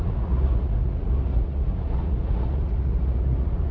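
Steady low rumble of a car's tyres and engine heard from inside the cabin while driving, with wind noise mixed in.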